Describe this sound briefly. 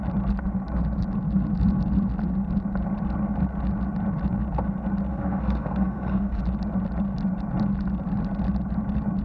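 Continuous wind and road noise on a bicycle-mounted camera's microphone while riding along a highway, with a steady low hum and traffic. A few faint clicks.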